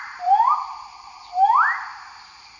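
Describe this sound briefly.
Magnificent riflebird calling.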